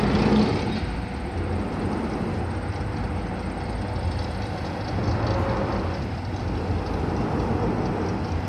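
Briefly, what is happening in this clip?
Arcade & Attica Railroad diesel locomotive running, heard from a distance as a steady low engine rumble. Several brief louder surges with hiss come over it.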